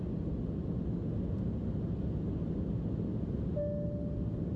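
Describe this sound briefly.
Steady low cabin noise of a jet airliner in flight, engines and airflow heard from a window seat over the wing.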